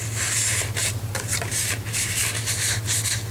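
Paper rustling and sliding in short, irregular scrapes as a paper journaling card is slipped back into a pocket page of a handmade journal and the pages are handled.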